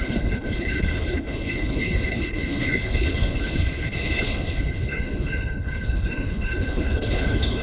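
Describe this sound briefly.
Autorack freight cars of a long freight train rolling past close by: a steady loud rumble and clatter of steel wheels on the rails.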